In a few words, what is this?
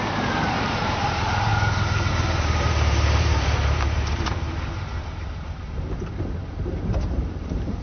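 car engine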